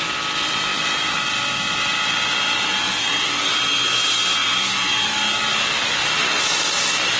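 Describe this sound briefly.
Electric radio-controlled scale Robinson R22 helicopter, built on Logo 600 mechanics, hovering and manoeuvring low.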